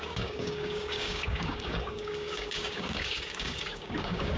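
Water sloshing and slapping against the hull of a drifting fishing boat, with irregular knocks, one sharper than the rest about three seconds in. A steady hum runs underneath until near the end.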